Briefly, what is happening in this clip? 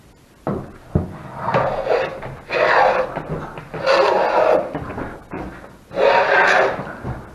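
Hand plane shaving the corners off an eight-sided hollow wooden mast, cutting new flats toward round.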